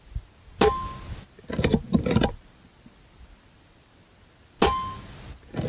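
Two shots from an RTI Prophet .22 PCP air rifle firing slugs, about four seconds apart: each a sharp crack with a brief ring, followed about a second later by a quick run of metallic clicks and clanks.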